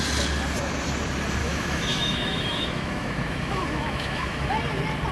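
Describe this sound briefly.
A vehicle's engine running steadily with a low hum, against a busy background of voices and a few short high-pitched tones that come and go.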